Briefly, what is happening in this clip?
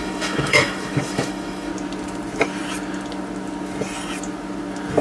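Kitchen knife knocking and scraping against a wooden cutting board while trimming fat from a raw pork shoulder.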